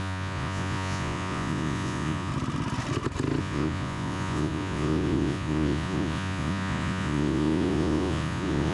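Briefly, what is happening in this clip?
196cc single-cylinder four-stroke engine of a Coleman B200RSV mini bike running continuously, its speed shifting a little now and then.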